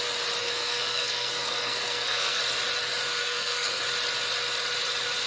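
Electric angle grinder with an orange abrasive disc running at steady full speed, grinding the end of a broken sawmill bandsaw blade to prepare it for welding. It holds a constant whine over a steady grinding hiss.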